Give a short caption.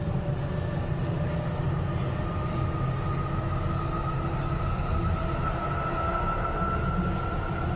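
Berlin S-Bahn class 485 electric train heard from inside a passenger car while running: a steady, loud low rumble.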